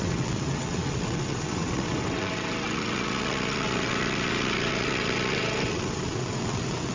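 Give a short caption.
Hot-air balloon's propane burner firing into the envelope during hot inflation, in long blasts.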